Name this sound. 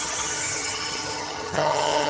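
hydraulic pump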